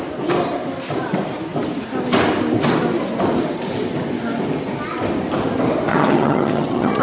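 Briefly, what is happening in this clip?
Background chatter of people talking in a room, with irregular sharp clacks like hard-soled shoes stepping on a hard floor.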